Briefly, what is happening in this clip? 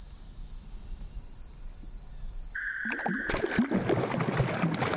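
Crickets chirring steadily in a high, even drone.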